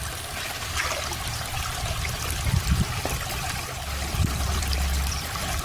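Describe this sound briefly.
River water trickling and splashing as small fish are rinsed and cleaned by hand in the shallows.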